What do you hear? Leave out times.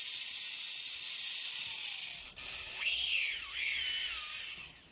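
About five long, rhythmic scraping strokes of hand work on wood.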